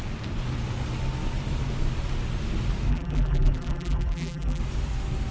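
Car driving on a rain-wet city street: a steady low rumble of engine and road noise with a faint hiss above it.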